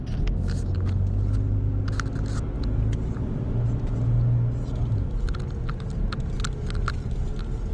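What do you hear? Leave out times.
Inside a 4WD's cabin while driving on beach sand: low engine and tyre rumble with scattered light rattles and clicks.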